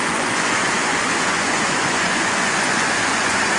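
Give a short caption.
Shallow, low river water running over a stony gravel bed: a steady, even rush of water.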